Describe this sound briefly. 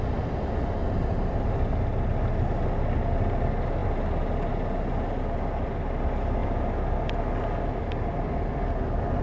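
Steady engine and tyre noise of a moving car heard from inside the cabin, with a few light clicks scattered through.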